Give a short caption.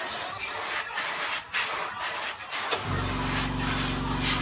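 Airbrush spraying yellow paint onto a bicycle fork.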